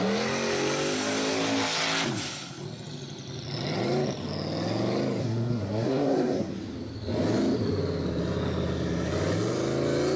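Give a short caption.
Formula Offroad hill-climb race car engine revving hard, its pitch swinging up and down again and again as the car claws up a steep dirt slope.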